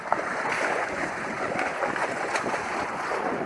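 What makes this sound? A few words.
shark splashing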